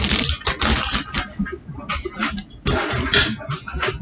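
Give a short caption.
Irregular rustling and knocking as cardboard snack packs and a glass citrus-juicer bowl are handled on a table, in short noisy bursts with a few sharp clicks.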